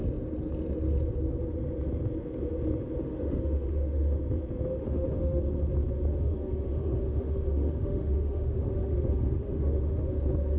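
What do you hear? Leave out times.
Steady wind rumble and road noise on a bicycle-mounted action camera while riding, with a low hum whose pitch drifts slowly.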